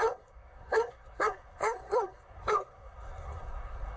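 A dog barking in play: about seven sharp barks in under three seconds, then the barking stops.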